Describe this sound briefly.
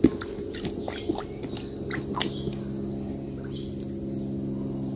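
Birds chirping with short, high calls every so often.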